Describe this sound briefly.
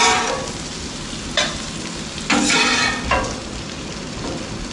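Food sizzling on a Blackstone flat-top steel griddle while a metal spatula scrapes across the cooktop and taps on it, lifting asparagus off. Several sharp clicks and a few longer, louder scrapes come over the steady frying.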